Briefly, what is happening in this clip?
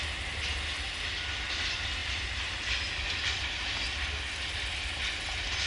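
Empty coal hopper wagons of a freight train rolling by, their wheels clicking and clattering irregularly over the rails above a steady low rumble.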